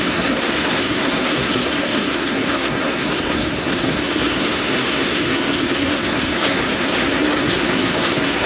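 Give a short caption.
DL2 motor draisine running steadily along the rails, its engine noise constant and loud with no change in speed.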